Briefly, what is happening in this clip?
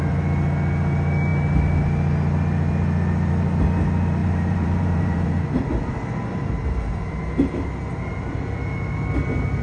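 Tosa Kuroshio Railway 8000-series diesel railcar under way.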